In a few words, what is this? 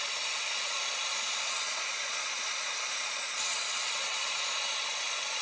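gas torch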